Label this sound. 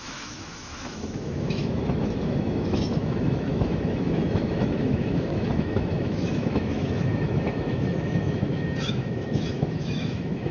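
steam train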